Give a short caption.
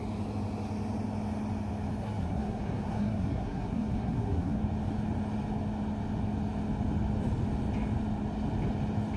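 Heavy diesel engines of a Komatsu PC1250 hydraulic excavator and a Komatsu HD465 dump truck running while the excavator digs and loads the truck: a steady low drone with a constant hum.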